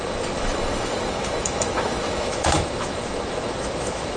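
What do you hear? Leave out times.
A few separate computer keyboard keystrokes.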